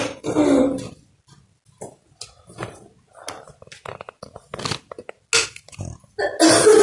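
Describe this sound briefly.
Hard plastic parts of a toy pressure water gun's pump knocking and clicking as they are handled and fitted together.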